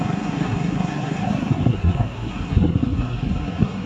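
Motorcycle engine running steadily while riding, with a fast, even pulse. From about two seconds in, a run of irregular low thumps and knocks sounds over it.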